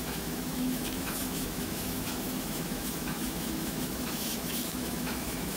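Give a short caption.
Pen tip scratching faintly on paper as Chinese characters are handwritten, in short separate strokes with brief pauses between them, over a faint steady low hum.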